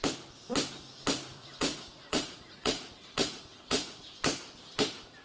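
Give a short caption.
Hammer driving a nail into a wooden beam.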